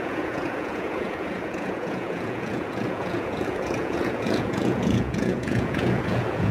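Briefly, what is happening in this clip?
Steady wind and road rushing while riding an electric scooter, picked up by a phone carried in the rider's pocket, so the sound is muffled and mixed with rubbing.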